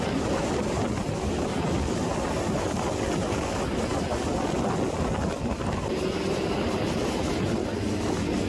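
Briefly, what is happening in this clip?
Motorcycles and quads riding in a group convoy: engines running steadily under a dense rush of wind and road noise, with engine pitch drifting slowly up and down.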